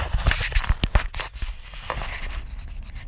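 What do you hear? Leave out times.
Steady low rumble of wind on the microphone.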